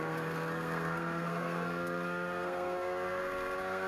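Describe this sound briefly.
Race car engine heard from inside the cockpit, pulling hard in one gear with its pitch climbing slowly.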